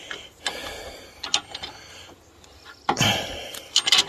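Light clicks and small metal taps of a filter wrench being worked onto a freshly hand-threaded filter, with a short scraping rustle about three seconds in.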